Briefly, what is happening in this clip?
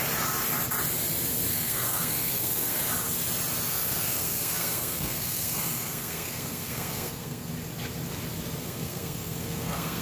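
Compressed-air touch-up spray gun hissing as it lays a wet final coat of clear onto a repaired alloy wheel, the 'burn-in' coat meant to melt the new clear into the old.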